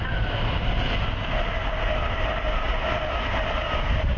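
Virgin Trains Class 221 Super Voyager diesel-electric train passing through the station: a loud, steady rumble of engines and wheels on the rails, with a faint whine running through it in the middle.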